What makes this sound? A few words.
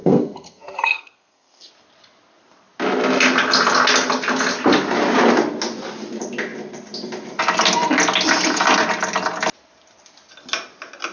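hammer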